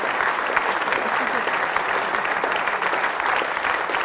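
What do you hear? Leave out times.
Concert audience applauding steadily, a dense crackle of many hands clapping.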